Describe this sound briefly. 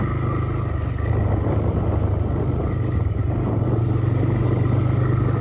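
Motorcycle engine running at a fairly steady speed, heard from on the bike.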